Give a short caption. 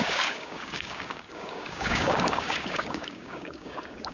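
Person in chest waders wading at the edge of a shallow creek.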